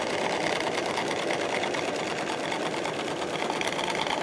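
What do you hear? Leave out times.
Hornby 3½-inch gauge live steam Stephenson's Rocket running fast with its driving wheels spinning free on a stand: a rapid, steady chatter of steam exhaust beats and clattering valve gear.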